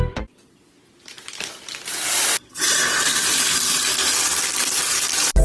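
Water turned on at a bathtub-shower's mixing valve, running in a steady rush that builds up over about a second and then cuts off suddenly near the end.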